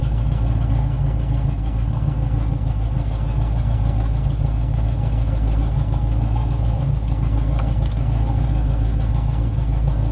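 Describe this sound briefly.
1984 Chevy K20 pickup's carbureted engine idling steadily.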